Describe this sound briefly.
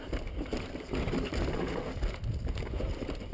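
Downhill mountain bike ridden fast over dirt, rocks and wooden boardwalk: tyres rumbling and the bike rattling, with wind buffeting the camera microphone.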